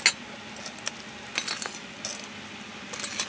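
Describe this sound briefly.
Metal tongs clinking against a metal tray and the spiny sea urchin shells as grilled urchins are moved off the wire grill: scattered sharp clicks.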